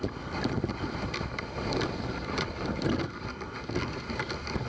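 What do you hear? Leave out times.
Dog sled running along a snowy trail: the runners hiss and scrape over the snow, with scattered knocks and bumps from the sled and wind on the microphone.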